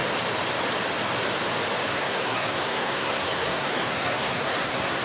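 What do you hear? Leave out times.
Creek water rushing steadily over rocks.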